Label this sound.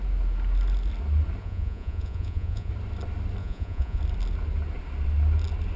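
car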